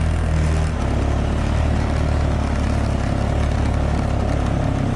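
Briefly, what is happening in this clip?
ATV engine idling.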